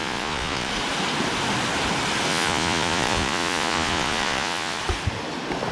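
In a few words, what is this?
waves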